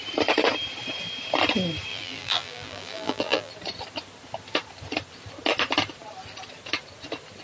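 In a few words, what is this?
bird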